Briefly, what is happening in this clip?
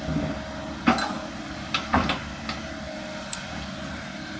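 Kobelco 220 hydraulic excavator's diesel engine running steadily with a thin steady whine, broken by about five sharp knocks as the bucket digs and swings.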